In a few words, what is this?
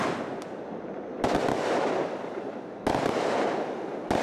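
fireworks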